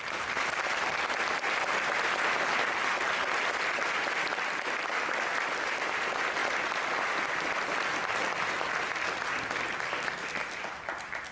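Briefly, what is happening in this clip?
An orchestra's last chord dies away.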